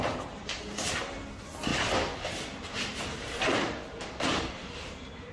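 Several short knocks and sliding scrapes, irregularly spaced, over a faint steady hum.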